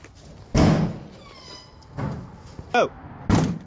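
Two loud bangs of a door, about three seconds apart, the first followed by a brief ringing; a softer knock falls between them.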